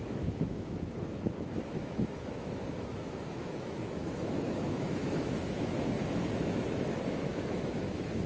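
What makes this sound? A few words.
ocean surf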